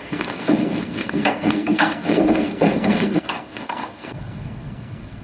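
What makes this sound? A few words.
knocking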